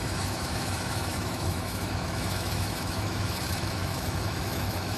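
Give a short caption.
1997 Eagle impact crusher plant running at work: a steady low engine drone, with the rattle and hiss of crushed rock pouring off the stacking conveyor onto the pile.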